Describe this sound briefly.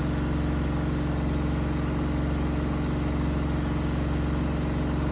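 Bosch VarioPerfect EcoSilence Drive front-loading washing machine running steadily with its drum turning in a service-mode spin, a constant motor hum with a few steady tones over the noise of the drum and water.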